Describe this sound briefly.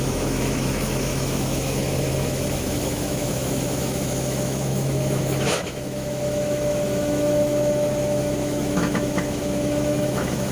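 Sumitomo S265 hydraulic excavator's diesel engine running steadily, with a steady hydraulic whine over it and a few knocks as the bucket digs and dumps soil.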